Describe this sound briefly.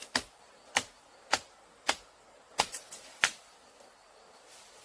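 Bamboo being chopped with a blade.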